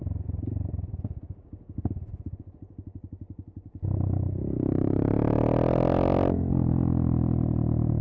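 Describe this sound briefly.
Honda MSX125 (Grom) single-cylinder four-stroke engine breathing through a TYGA full stainless race exhaust with carbon can, heard from the rider's seat while riding.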